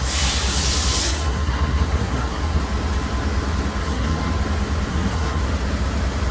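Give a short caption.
Steady low rumble of the approaching train's GE diesel freight locomotives, an AC44C6M and a Dash 9-44CW, still some distance off.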